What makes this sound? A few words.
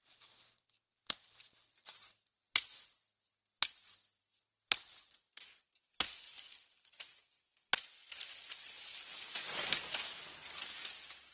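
chopping tool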